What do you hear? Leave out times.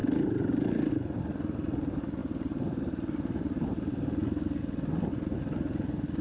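KTM 500 EXC dirt bike's single-cylinder four-stroke engine running under throttle, the revs rising and falling repeatedly.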